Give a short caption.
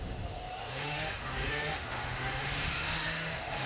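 Honda 370R two-stroke quad engine (a big-bore TRX250R) under way.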